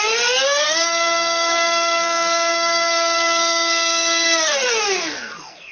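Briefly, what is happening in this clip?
Hobbyzone AeroScout S2's brushless electric motor driving a Master Airscrew 5x4.5 bullnose two-blade propeller, run up to full throttle for a static thrust test.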